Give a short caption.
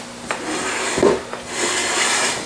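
Handling noises at a kitchen counter: rubbing and rustling.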